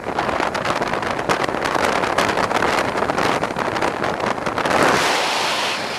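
Wind rushing and buffeting over the camera microphone on a motorcycle moving at road speed, with a louder gust about four and a half seconds in.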